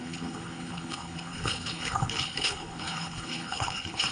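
Paintball markers firing: a handful of sharp pops at uneven intervals, most of them in the second half, over a steady low hum.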